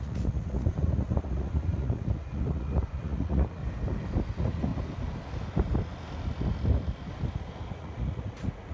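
Road vehicle on the move: a steady low rumble broken by many short thumps and knocks.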